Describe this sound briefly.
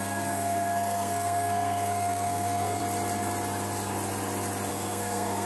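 Triton T90z electric shower starting up: a quick rising whine settles into a steady tone over a low hum, with water spraying from the shower head.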